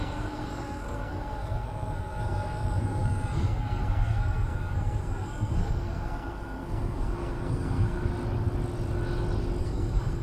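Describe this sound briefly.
Radio-controlled scale model Dewoitine D.26 in flight: its engine and propeller give a steady drone whose pitch shifts slowly, over a constant low rumble.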